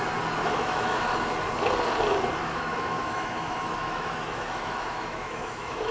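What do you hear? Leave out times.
Roomba robot vacuum running across a tile floor: a steady whir of its motor and brushes that slowly fades as it drives away.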